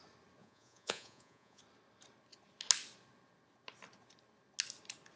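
Sharp plastic clicks and taps from a Samsung Galaxy S4 being handled and taken apart with its back cover off, about five distinct clicks with fainter ticks between them, the loudest about three seconds in.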